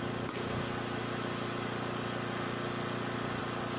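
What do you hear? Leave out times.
Softball bat hitting pitched balls in batting practice.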